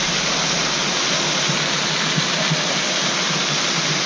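Steady, even rush of flowing water, with two faint taps about two and a half seconds in.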